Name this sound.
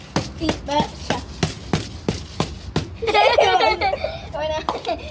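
plastic container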